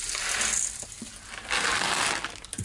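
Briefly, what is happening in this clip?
Granular bonsai soil being poured and shaken from a metal tray onto a potted tree, a gritty rattling in several bursts.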